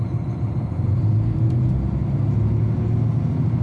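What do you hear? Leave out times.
Inside a SOYA limited express diesel railcar as it pulls away from a station and picks up speed.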